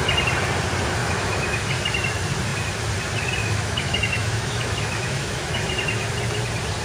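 Farm-field ambience: a steady low rumble and hiss, with short high chirps repeating every second or two.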